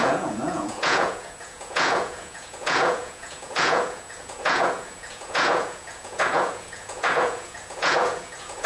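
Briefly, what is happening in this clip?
Beetle's brake pedal pumped over and over to push fluid through while bleeding the brakes.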